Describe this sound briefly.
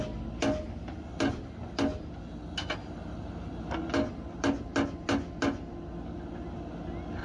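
JCB 3DX backhoe loader's diesel engine running steadily under load.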